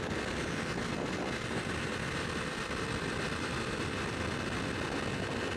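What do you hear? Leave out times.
Steady rush of wind and road noise while riding a Kawasaki Ninja 250R motorcycle at road speed, with crackling wind buffeting on the microphone and the bike's engine running underneath.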